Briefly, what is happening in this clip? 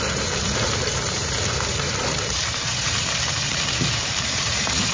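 Lamb chops searing in a hot frying pan.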